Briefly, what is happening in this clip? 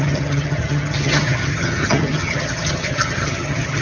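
Water running from a hose into a plastic basin of raw meat being rinsed, splashing as meat and water are ladled out.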